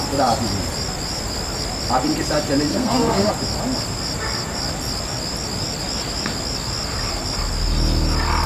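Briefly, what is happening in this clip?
Crickets trilling steadily, a high pulsing chirr that runs without a break.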